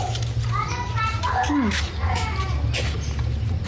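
A high-pitched voice in short calls between about one and two seconds in, with one sliding down in pitch, over a steady low hum.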